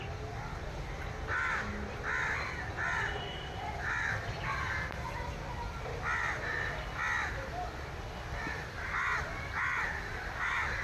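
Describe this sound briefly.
Birds calling in short repeated calls, often several in quick succession.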